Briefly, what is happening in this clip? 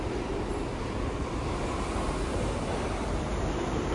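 An R62-series New York City subway train running through the station: a steady noise of wheels on rail.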